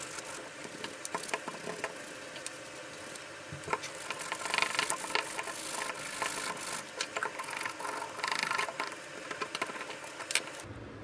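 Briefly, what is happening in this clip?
Close-miked handling noise of gloved fingers picking and scraping at an electric drill's motor armature, with many small clicks and rattles of metal parts.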